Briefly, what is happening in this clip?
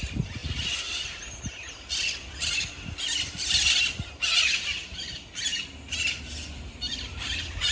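Flock of birds calling.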